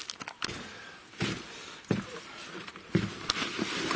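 Footsteps and handling noise: a handful of irregular sharp knocks and dull thuds over a low background rustle.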